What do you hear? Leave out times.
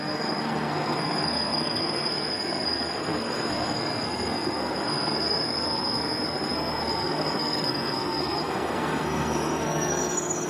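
JR Kyushu KiHa 66/67 diesel railcar coming in.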